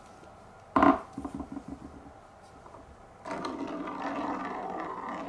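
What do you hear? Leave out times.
Wooden marble-run blocks clacking and knocking together as they are handled.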